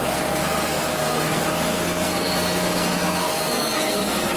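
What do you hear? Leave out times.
Diesel engine of a large Caterpillar wheel loader working under load.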